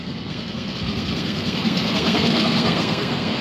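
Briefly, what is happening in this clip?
BLS electric passenger train running past close by over a steel railway bridge.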